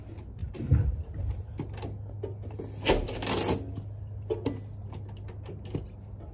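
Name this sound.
motorcycle kickstart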